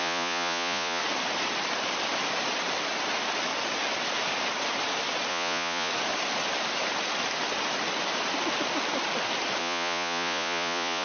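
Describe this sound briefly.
Creek water rushing steadily over rocks in a small rapid, an even roar of white water.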